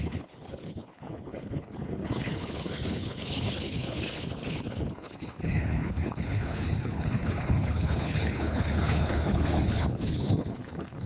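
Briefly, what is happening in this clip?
Tractor engine running under load while its rear-mounted flail shredder chops standing maize stalks, with wind buffeting the microphone.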